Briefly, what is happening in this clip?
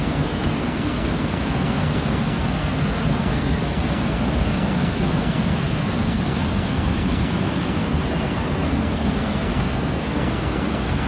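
Dunhinda Falls heard from the approach path.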